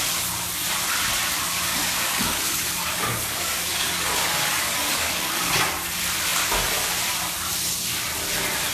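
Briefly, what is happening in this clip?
Tap water running steadily into a bathtub.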